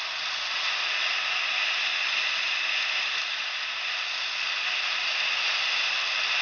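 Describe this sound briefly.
Skis running over packed snow, heard through an action camera's housing. Scattered scrapes and crackles come first.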